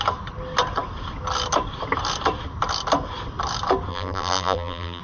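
Socket ratchet clicking in short, uneven strokes, about one or two clicks a second, as a 1980 Harley-Davidson golf cart engine is turned over by hand. The engine is stiff from sitting dry.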